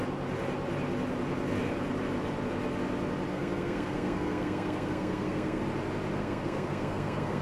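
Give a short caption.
Whirlpool FSCR90425 front-loading washing machine running in its spin cycle with an unbalanced load: a steady motor and drum hum made of several held tones.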